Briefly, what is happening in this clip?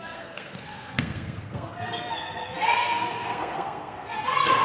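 Live gym sound of a girls' basketball game: a basketball bouncing on the hardwood floor, with indistinct shouting voices from players and coaches echoing in a large gym.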